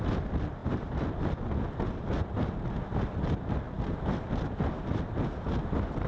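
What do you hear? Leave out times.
Wind buffeting the microphone of a camera on a road bike moving at speed: a loud, steady rumble.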